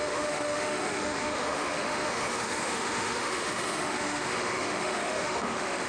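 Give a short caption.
Caterpillar 215 excavator's diesel engine running steadily, heard close up from on top of the machine as it works the boom and bucket.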